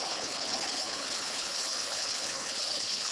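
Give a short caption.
Onboard sound of a motorcycle engine at speed on a race track, with steady wind rush over the microphone.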